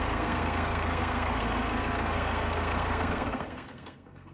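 Cummins 4BT four-cylinder turbo diesel idling steadily, then switched off a little over three seconds in and dying away quickly. It was run only to raise the system voltage for the accessory controller's first start-up.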